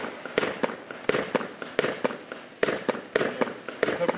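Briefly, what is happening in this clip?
A 200-shot 0.8-inch mixed firework cake firing in a dense, continuous barrage of launches and bursts.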